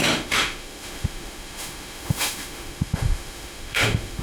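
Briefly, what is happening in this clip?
Scattered knocks, scrapes and clatter of an electric sander and its cord being lifted from a pile of power tools and set down on a wooden workbench. The sander's motor is not running.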